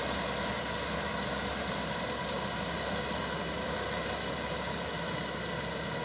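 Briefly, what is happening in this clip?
Small farm tractor's engine running steadily under load as it churns paddy mud with a rear rotary tiller, slowly fading as it moves away. A couple of brief clicks sound in the later part.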